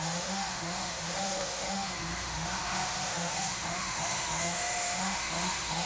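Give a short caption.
Two-stroke chainsaw running and cutting wood, its engine pitch rising and dipping again and again as it bites into and eases off the cut.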